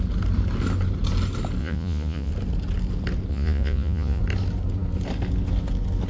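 Footsteps crunching irregularly on a dirt path, over a steady low rumble.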